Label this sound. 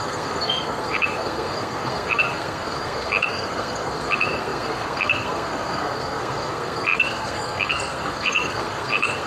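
animal call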